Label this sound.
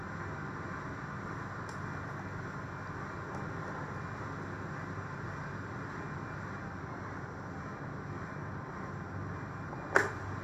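hand tool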